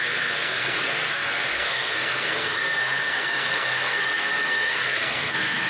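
Handheld hair dryer blowing steadily, with a thin high whine over the rush of air; it gets louder about two-thirds of the way through.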